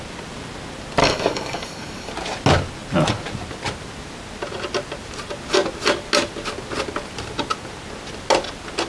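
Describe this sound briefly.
Plastic casing of a mini dehumidifier being handled and prised apart: scattered clicks, taps and creaks of hard plastic.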